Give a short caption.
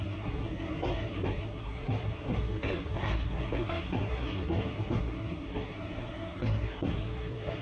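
ICF passenger coach rolling out of a station, heard from inside at an open window: a steady wheel rumble.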